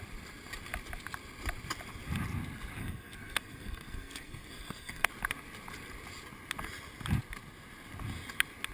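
Footsteps crunching on glacier ice, with irregular sharp clicks and taps of boots and gear on the ice, over a low rumble.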